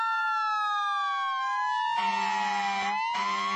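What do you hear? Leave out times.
Fire truck siren wailing.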